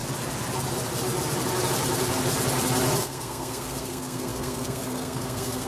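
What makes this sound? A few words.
buzzing drone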